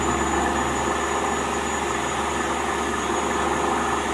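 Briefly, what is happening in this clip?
Plastic film agglomerator running steadily, its motor-driven rotor chopping waste plastic film fed into the drum. A continuous mechanical drone with a low hum and a thin high whine that drifts slightly in pitch.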